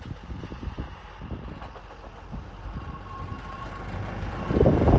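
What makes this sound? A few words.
hi-rail truck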